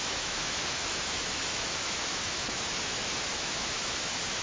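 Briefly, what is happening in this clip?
Loud, steady static hiss, even and unchanging, brightest in the high range, with no other sound in it.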